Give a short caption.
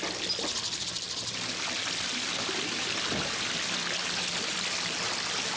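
Water running into a bathtub from the tap in a steady rush.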